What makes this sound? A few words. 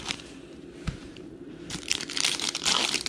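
card pack wrapper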